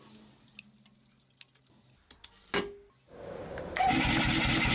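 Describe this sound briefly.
Steel die covers clink and knock as they are handled and bolted onto the power hammer dies with an Allen key.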